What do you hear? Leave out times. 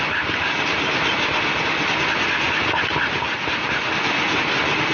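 Coloured pencil shading on paper.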